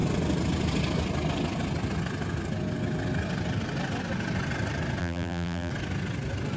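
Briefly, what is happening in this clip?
CC 201 diesel-electric locomotive's GE V8 diesel engine working hard as it pulls through.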